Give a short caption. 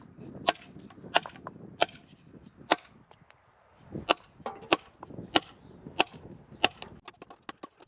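Small axe chopping into ash timber to cut away waste wood: a long run of sharp, irregular chops.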